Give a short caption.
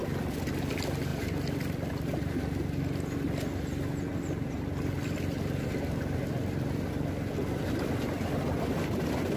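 Steady seashore ambience: a wash of sea and wind with a low steady hum underneath, and a few faint clicks of fishing tackle being handled.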